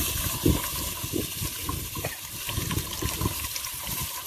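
Coconut water pouring and splashing into a cooking pan.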